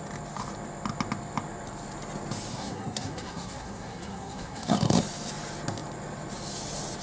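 A sheet of A4 paper handled and creased by hand on a tabletop: small taps and clicks, soft papery swishes, and one louder thump and rustle about five seconds in as the sheet is pressed and shifted, over a low steady hum.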